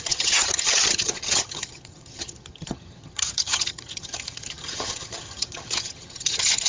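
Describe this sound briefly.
Foil trading-card pack wrappers crinkling and tearing open, in repeated bursts, along with the cards themselves being shuffled and flicked.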